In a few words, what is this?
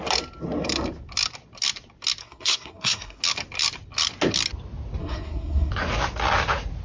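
socket ratchet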